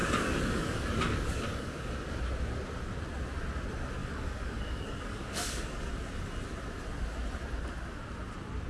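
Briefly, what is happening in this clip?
Busy city-street traffic on wet pavement.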